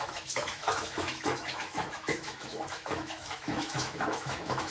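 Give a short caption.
Bath water sloshing and splashing irregularly in a small plastic basin while a cat is being bathed in it.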